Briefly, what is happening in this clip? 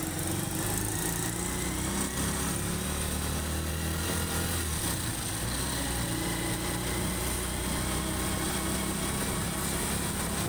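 Small engine of a moving auto-rickshaw running, heard from on board along with road noise.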